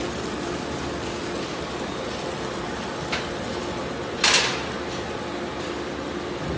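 Belt conveyor line running with shredded scrap tumbling from one conveyor onto the next: a steady machine hum and rumble of falling material. A sharp clatter stands out about four seconds in, with a smaller one a second earlier.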